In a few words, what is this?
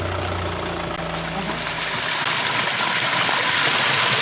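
water pouring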